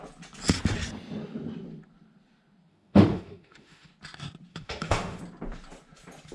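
Knocks, thuds and rustling as the camera is handled and moved about a kitchen, with two loud sharp thumps, about half a second in and about three seconds in.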